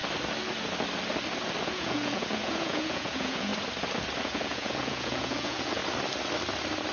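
Rain beating down on a camp tarp overhead: a steady, dense patter of drops.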